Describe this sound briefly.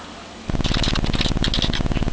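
Computer keyboard typing: a few separate key clicks.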